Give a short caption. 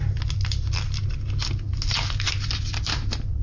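Paper sleeve of a packaged hotel comb being torn open and crinkled by hand.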